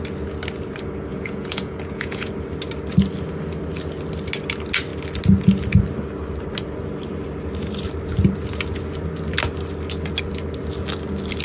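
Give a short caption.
Scattered sharp clicks and taps of small hand tools against phone parts during repair work, irregularly spaced, over a steady low hum.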